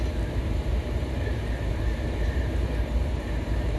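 Steady low rumble and hiss of room noise with no distinct events, such as the ventilation of a large indoor hall gives.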